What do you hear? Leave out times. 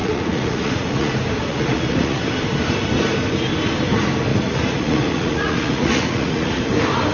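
Passenger train pulling slowly out of a station, heard from on board: a steady, even noise of wheels and running gear with a hum underneath.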